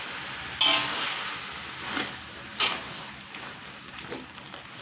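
Stir-frying in a wok: mustard greens and sauce sizzling steadily while a metal spatula turns them, knocking against the wok. One loud ringing clank comes about half a second in, then a few lighter knocks.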